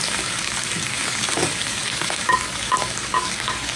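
Chicken and mushrooms sizzling in oil in a frying pan, with steady crackling. In the second half, a cooking utensil knocks and scrapes against the pan several times with short ringing clicks.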